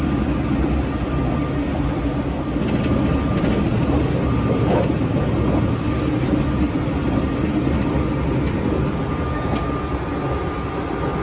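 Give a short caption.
Cabin running noise of a JR Shikoku 8000 series express car with Toyo Denki hybrid SiC VVVF traction equipment, cruising.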